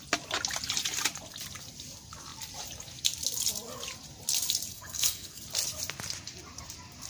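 Water being scooped with a plastic dipper and poured over a horse's head and mane, splashing and dripping in irregular spurts.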